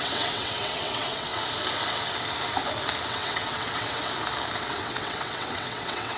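Khava (khoa) softening over low heat in a nonstick pan with a little ghee, giving a steady gentle sizzle. A plastic spatula presses and scrapes the pieces, with a few faint ticks.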